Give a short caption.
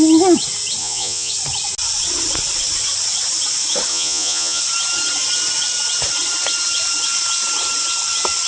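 Insects chirping steadily in rural vegetation.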